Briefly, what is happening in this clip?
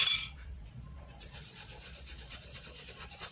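A Pituá paintbrush scrubbed in fast circular strokes over fabric, spreading blue fabric paint: a steady, scratchy rubbing.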